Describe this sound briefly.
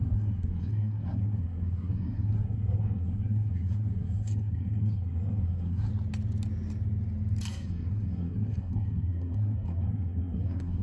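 Steady low rumbling drone, like a large engine or machinery running, with a few faint clicks and taps over it.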